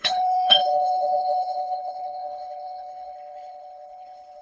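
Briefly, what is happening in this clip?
Two-tone doorbell chime.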